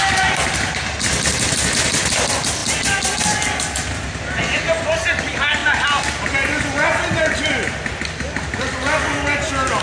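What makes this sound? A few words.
paintball marker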